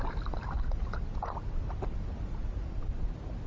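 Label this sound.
dog splashing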